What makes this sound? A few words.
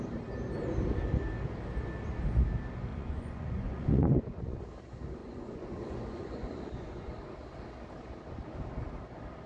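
engine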